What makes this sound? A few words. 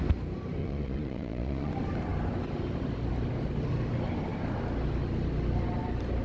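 subway train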